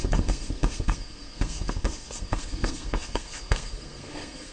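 Dry-erase marker writing on a whiteboard: quick irregular taps and strokes of the marker tip, thinning out and stopping about four seconds in.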